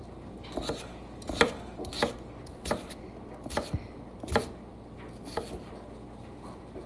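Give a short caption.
Kitchen knife chopping red potatoes on a wooden cutting board.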